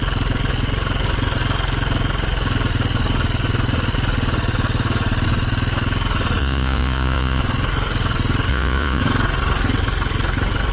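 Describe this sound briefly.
Dirt bike engine running steadily off-road, with little rise or fall in pitch.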